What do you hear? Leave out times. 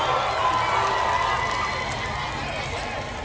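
Stadium crowd in the stands, many overlapping voices talking and calling out with no band playing.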